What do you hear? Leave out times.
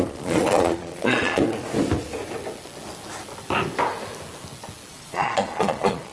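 Handling noise as a flat-screen TV is lifted and hooked onto a wall mount: irregular knocks, clunks and scrapes of the TV's bracket against the mount, denser in a couple of bursts.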